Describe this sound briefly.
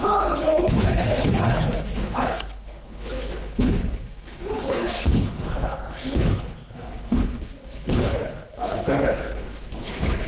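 Bodies and hands slapping down onto padded martial-arts mats during breakfall practice: about ten sharp thuds at irregular intervals, echoing in a large hall, with voices talking between them.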